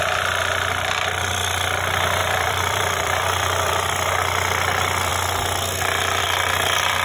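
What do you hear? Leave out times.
DeWalt 16-inch scroll saw running, its blade reciprocating with a steady low hum as it cuts into a thick wooden spoon blank. The cutting noise swells and eases as the wood is fed.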